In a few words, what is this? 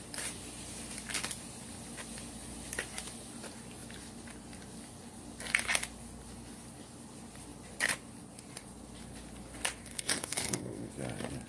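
packaging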